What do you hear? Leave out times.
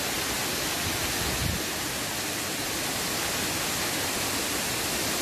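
Tumpak Sewu waterfall: falling water making a steady, even rush of noise.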